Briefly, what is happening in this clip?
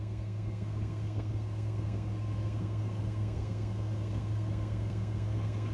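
Suzuki 200 hp outboard motor running steadily at speed, a low even drone, with water rushing and splashing past the hull.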